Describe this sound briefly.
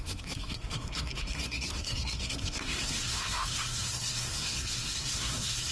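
A knife scraping the scales off a black sea bass in quick, repeated strokes.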